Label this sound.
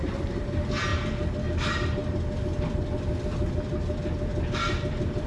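electric locomotive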